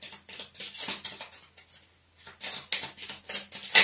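Tarot or oracle cards being handled: a run of light taps and flicks of card stock, with the sharpest tap about four seconds in.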